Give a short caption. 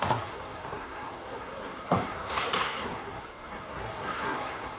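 OO-gauge model trains running on the track.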